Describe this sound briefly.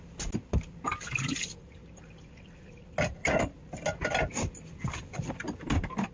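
Sticks of firewood being handled and knocking together.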